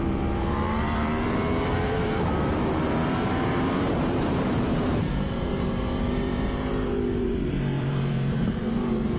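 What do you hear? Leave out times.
Yamaha R1 inline-four engine heard from onboard while riding, its revs climbing and dropping repeatedly through the bends.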